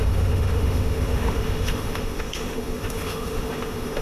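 Eating by hand: scattered wet clicks of fingers mixing rice with mutton curry, along with chewing, over a steady low hum.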